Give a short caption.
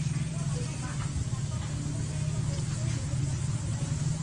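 A steady low hum with faint, indistinct voices over it.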